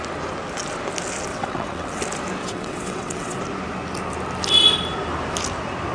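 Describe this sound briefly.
Close-miked eating sounds: a person chewing, and fingers mixing rice on a steel plate.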